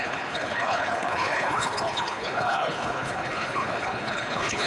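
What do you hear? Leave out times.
A basketball dribbled on a hardwood court in a large hall.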